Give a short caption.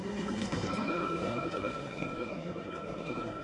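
Electric tramcar of the Manx Electric Railway running along the track, heard from inside its wooden cab: a steady whine from the traction motors and gears, with sharp clicks from the wheels over the rail joints.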